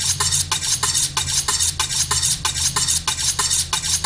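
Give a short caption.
Kitchen knife honed on a sharpening steel.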